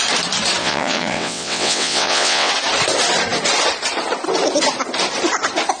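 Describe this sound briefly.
A paper shopping bag rustling and crinkling as a cat tangled in it thrashes about.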